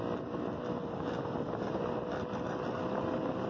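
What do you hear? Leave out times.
Motorcycle engines running at close range on a group ride, their pitch repeatedly rising and dipping with the throttle.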